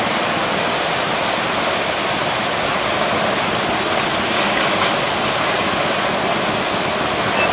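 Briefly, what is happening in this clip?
Steady rushing of surf as waves break and wash in, with no engine or voice standing out.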